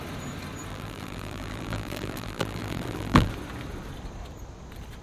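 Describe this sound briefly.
An SUV rolls slowly into a parking space.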